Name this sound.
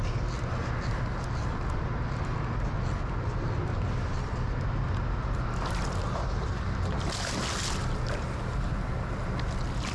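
fish splash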